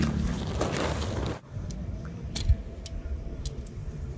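Tent fabric and its carry bag rustling loudly as they are handled, cutting off sharply about one and a half seconds in. Then scattered light clicks of tent pole sections being fitted together, a single low thump, and a low wind rumble.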